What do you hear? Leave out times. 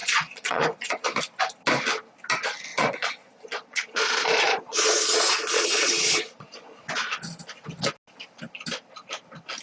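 A man eating cold noodles.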